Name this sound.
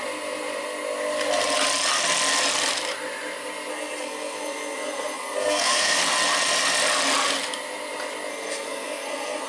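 sewing machine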